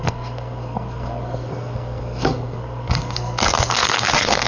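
A few soft clicks of trading cards being handled, then from about three and a half seconds in a dense crinkling as a foil card pack wrapper is torn open.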